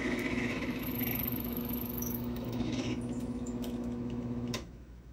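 Benchtop drill press motor running with a steady low hum, cutting off abruptly with a click near the end.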